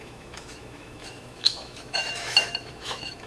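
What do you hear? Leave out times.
Wooden chopsticks scraping and clicking against a ceramic rice bowl as rice is scooped out of it, with chewing in between.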